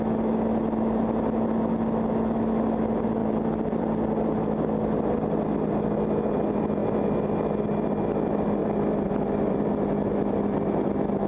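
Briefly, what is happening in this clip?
Kawasaki Ninja 300 parallel-twin engine running at a steady cruise, heard from an onboard camera over a steady wind rush.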